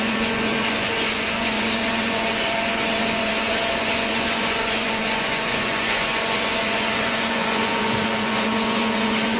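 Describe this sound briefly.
Cardboard baling machinery running: a steady machine hum, a constant low drone over an even whirring noise.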